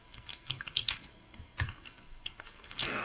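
Typing on a computer keyboard: a faint, irregular run of key clicks.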